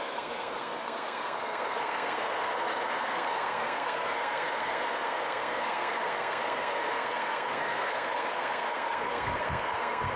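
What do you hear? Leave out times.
Hot-air popcorn popper roasting green coffee beans: its fan runs with a steady whir and a constant hum.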